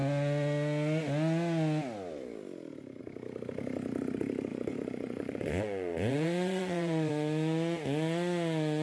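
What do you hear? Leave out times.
A chainsaw revving to high speed and dropping back to idle in four long bursts, its pitch wavering while held at high revs.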